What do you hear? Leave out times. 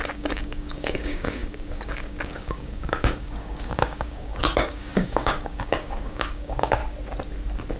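A person biting and chewing a very dense, dry piece of edible clay, giving many sharp crunches.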